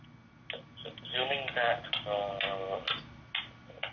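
A voice coming over a telephone line, thin and cut off in the highs, for about two seconds starting just over a second in, mixed with a run of sharp clicks. It starts after a short near-silent pause.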